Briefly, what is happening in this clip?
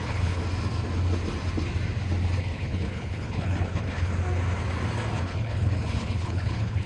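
Norfolk Southern freight train rolling past: a steady, loud rumble of wheels on the rails with faint rattling and clicking from the cars.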